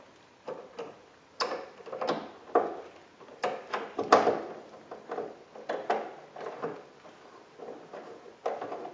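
Hand-tool work on a metal bracket: irregular clicks, clinks and knocks of a screwdriver and metal fittings, with a heavier clunk about four and a half seconds in and quicker rattling near the end.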